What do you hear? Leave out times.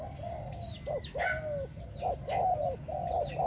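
A caged decoy dove cooing over and over in short low phrases.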